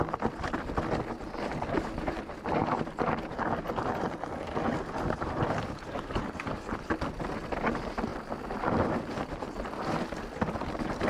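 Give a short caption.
E-bike being ridden over a rough trail: continuous irregular rattling and crunching of tyres and bike over stones and loose ground.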